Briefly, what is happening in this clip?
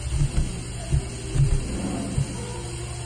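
Steady low electrical hum from the recording setup, with a few faint soft thumps and a light click.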